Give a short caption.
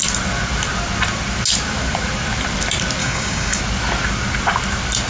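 Mouth clicks and lip smacks from licking and eating an ice lolly close to the microphone: a handful of short, sharp clicks.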